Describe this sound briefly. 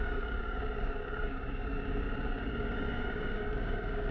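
Yamaha FZ-07 689 cc parallel-twin engine running at a steady riding pace, its pitch rising and falling a little with the throttle. A low wind rumble on the camera mic runs under it.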